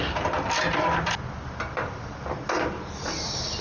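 Screwdriver and screws clicking and knocking against the sheet-metal body of a Camp Chef Smoke Vault as the burner-assembly screws are backed out by hand, with the nuts held behind. A few scattered sharp taps; the loudest comes near the end.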